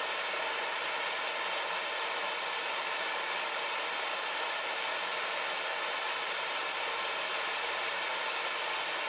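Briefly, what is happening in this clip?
Handheld gas torch burning with a steady hiss, its flame held on a padlock's steel shackle to heat it.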